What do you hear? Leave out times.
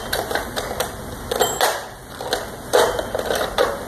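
Plastic toy rotary telephone being handled by babies: irregular clicks and knocks as its dial is turned and the toy is pushed and banged on the floor.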